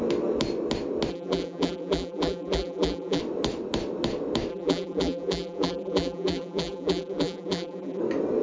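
A hand hammer forging a red-hot steel dagger blade held in tongs on a chain-wrapped steel post anvil: a steady run of even blows, about three a second, over a continuous low rushing noise.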